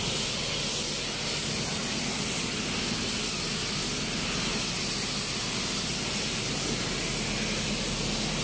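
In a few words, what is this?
bilge suction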